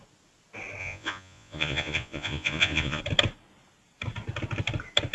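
Typing on a computer keyboard over an open microphone: two quick runs of key clicks, the first about one and a half seconds in and the second about four seconds in, after a brief faint hum about half a second in.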